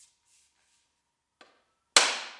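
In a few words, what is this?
mallet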